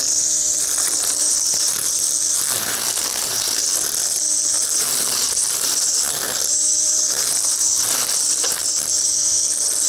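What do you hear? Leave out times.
Honda battery-powered brush cutter with a nylon line head running at speed with a high whine, the spinning line crackling as it strikes through long dry grass.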